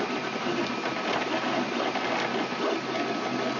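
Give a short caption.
3D printer at work: its stepper motors whir in short, irregular moves of the print head over a steady hum.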